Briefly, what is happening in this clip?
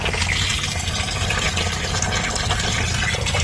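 Water pouring from a watering can's spout onto loose soil and splashing into a growing puddle in a planting hole. This is the generous watering-in given to a freshly planted grapevine.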